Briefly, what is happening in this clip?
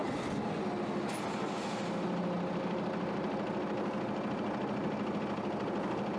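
Diesel engine of a 2023 KAMAZ 54901 truck being started: a few light clicks.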